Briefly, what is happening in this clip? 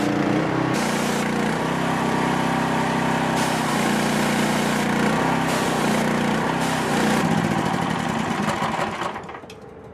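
Hot Boss 4000 PSI hot-water pressure washer running, its small gasoline engine under load while the wand blasts high-pressure water with a loud hiss.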